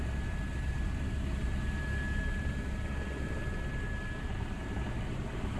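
Helicopter running on the pad, heard from inside the cockpit: a steady, loud low rotor and engine rumble, with a thin high steady whine over it that fades out about five seconds in.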